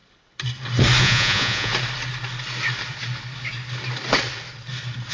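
A sudden loud rush of noise about half a second in, over a steady low hum, with a sharp knock near the end: a hog trap being sprung and the group of feral hogs inside bolting.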